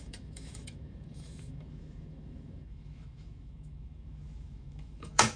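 Steady low hum of the ferry's engines and ventilation, with light clicks and rustles near the start as the round ceiling air vent is turned. Near the end come two sharp knocks, the first the louder, as the wooden overhead life-jacket cupboard door is opened.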